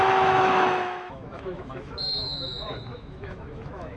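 A loud rushing sound with a steady held tone in it cuts off a little over a second in. Over faint open-air ambience, a single high whistle blast follows about two seconds in, a referee's whistle lasting just over a second.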